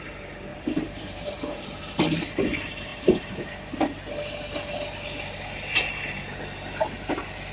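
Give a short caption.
Tractor-driven Hakki Pilke 2X firewood processor running steadily with a low hum and a hissing wash, with scattered sharp knocks and clatter as a birch log is fed along the roller infeed deck.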